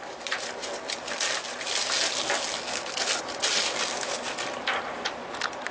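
Clear plastic zip-lock bag crinkling in quick irregular crackles as hands open it and pull out a model engine's exhaust muffler, the crinkling thinning out near the end.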